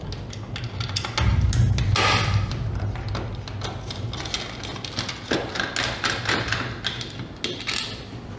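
Small clicks and taps of a screwdriver working a screw out of a multimeter's metal shield plate, and of the plate being handled; the loudest click comes a little over one and a half seconds in.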